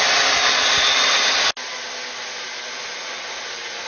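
Angle grinder with a cut-off disc cutting through steel angle iron held in a vise: a steady, hissing grind. It drops suddenly to a quieter level under two seconds in and carries on.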